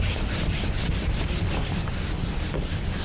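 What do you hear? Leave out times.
Whiteboard eraser wiping across a whiteboard: faint, repeated rubbing swipes with a few light taps.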